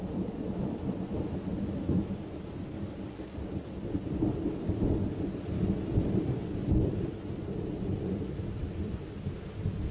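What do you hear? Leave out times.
Thunder.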